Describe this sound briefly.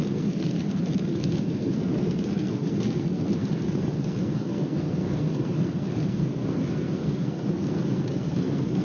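Boeing 747 jet engines at takeoff power heard from inside the cabin: a loud, steady, deep rumble of engines and rushing air as the airliner takes off.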